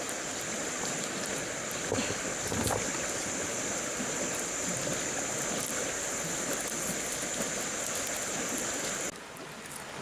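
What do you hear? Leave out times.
Shallow river running over stones, a steady rushing hiss, with a few sharp clicks and knocks from sticks being handled at a campfire.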